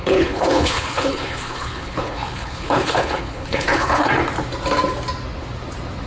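Curried goat and gravy poured from a metal pot into a speckled enamel roasting pan: the pot knocks against the pan's rim, and the meat and liquid slide and splash in. The loudest knocks come about half a second in.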